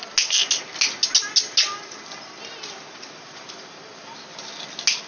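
A person snapping their fingers to call a dog: a quick run of about nine sharp snaps in the first two seconds, then a quiet stretch, and one more snap near the end.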